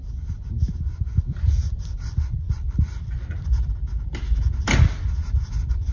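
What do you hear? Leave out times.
Handling noise from a phone held against clothing: a low rumble of the microphone rubbing.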